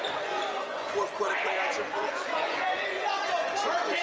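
Basketball game sounds in a gymnasium: several voices from players, benches and spectators overlapping throughout, with a basketball bouncing on the hardwood court.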